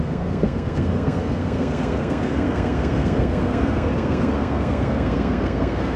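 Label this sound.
freight train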